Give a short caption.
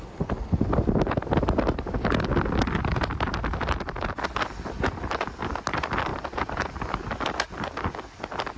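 Wind buffeting the microphone over the rumble of a car moving along the road.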